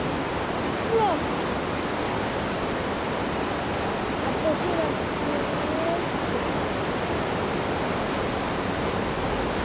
L'Aigle, France - La Risle à l'Aigle
Rivière La Risle, qui coule au centre de l'Aigle
13 February 2014